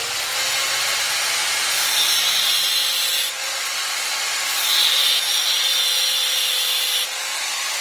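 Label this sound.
angle grinder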